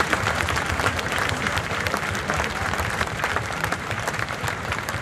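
Large audience applauding, a dense clatter of many hands clapping that gradually dies down.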